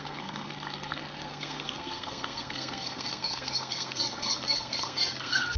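Wet trickling and stirring sounds in a large aluminium cooking pot as lemon juice dribbles in and chicken in masala is turned with a ladle. A bird chirps in quick repeated notes in the background through the middle and later part.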